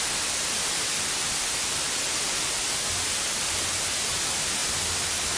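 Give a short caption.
Steady hiss of the hall's sound system and recording in a pause between speakers.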